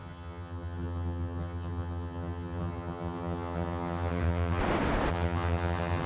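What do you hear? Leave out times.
Wind buffeting the microphone in a gusty low rumble, over a steady rush of breaking surf.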